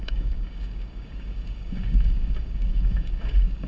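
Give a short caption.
Mountain bike riding down a trail, heard through a helmet-mounted camera: steady wind rumble on the microphone with the rattle of the bike, broken by several sharp knocks.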